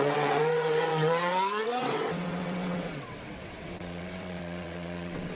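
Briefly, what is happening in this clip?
Formula 1 car's turbo V6 engine in the pit lane: a steady note on the pit-lane speed limiter whose pitch swoops down and climbs again several times as the car slows into its box and pulls away.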